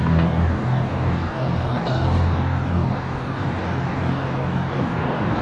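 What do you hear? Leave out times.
City street traffic noise, with vehicles passing in slow swells.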